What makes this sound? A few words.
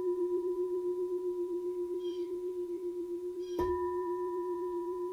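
meditation bell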